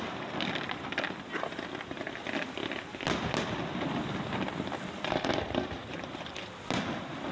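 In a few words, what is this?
fireworks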